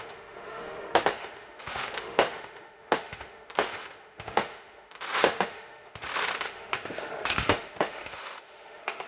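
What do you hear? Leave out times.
Aerial fireworks going off in quick succession.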